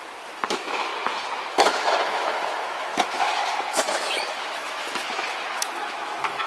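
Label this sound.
tennis ball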